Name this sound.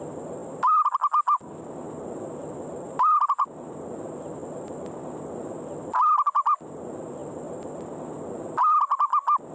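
zebra dove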